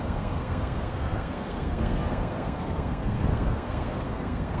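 Wind buffeting the microphone in gusts, over a steady wash of surf breaking on the beach below.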